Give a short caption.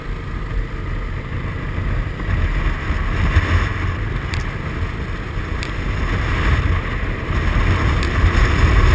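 Suzuki Burgman 400 maxi-scooter's single-cylinder engine running at low riding speed, with a few sharp clicks along the way.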